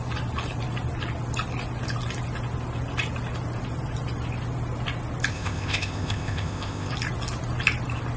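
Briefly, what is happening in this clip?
Close-miked eating sounds: chewing and mouth smacks while eating chive-stuffed grilled squid, with scattered short clicks over a steady low hum.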